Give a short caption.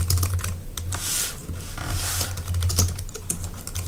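Typing on a computer keyboard: a run of irregular key clicks, with a low steady hum underneath.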